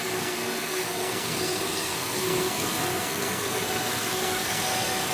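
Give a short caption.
Johnston RS655 street sweeper running with its sweeping gear working. It gives a steady rushing noise like a large vacuum, with a steady hum of engine and fan tones over it.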